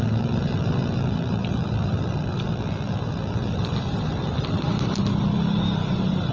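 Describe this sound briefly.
Steady traffic noise of a jammed street: many cars and motorcycles idling and creeping forward, their engines running together in a low rumble.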